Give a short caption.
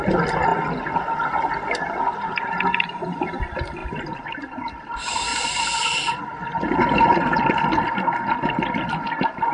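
Scuba diver breathing through a regulator underwater.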